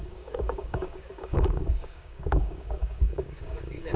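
Microphone handling noise: scattered knocks and thumps over a low rumble, with two louder thumps in the middle.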